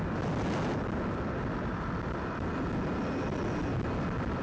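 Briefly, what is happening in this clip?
Loud steady wind rumble on the microphone of a riding motorbike, with the bike's engine and road noise running underneath.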